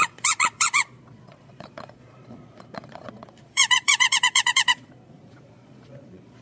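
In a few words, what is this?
squeaky toy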